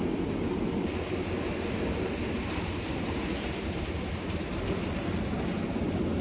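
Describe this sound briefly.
Vögele Super 2100-2 asphalt paver running steadily at close range while paving, a loud, constant machine rumble.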